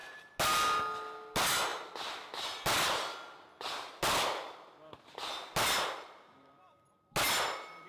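A string of seven pistol shots about a second apart, fired at steel targets, with the steel plates ringing with a brief metallic tone after several of the shots.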